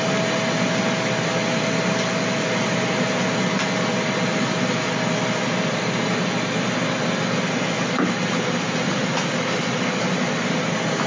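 Steady mechanical hum with a faint steady tone running under it, and one sharp knock about seven and a half seconds in as a plastic breader bowl is set down on the countertop.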